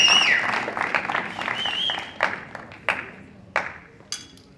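Spectator applause with a couple of short high cheers, dying away into a few scattered single claps.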